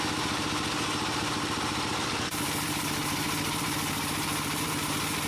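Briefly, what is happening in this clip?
Large band sawmill running steadily: a constant machine drone with a low hum.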